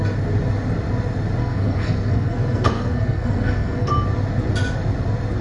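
Pot of pinapaitan broth, beef tripe and offal, boiling on the stove: a steady low rumble with scattered small pops from the bubbles.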